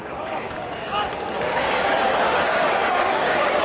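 Small football crowd shouting, the noise swelling about one and a half seconds in and staying up as the attack goes forward.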